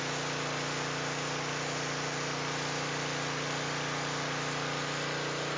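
Gas-engine pressure washer running steadily under load, with the hiss of the wand's single-nozzle jet blasting onto concrete.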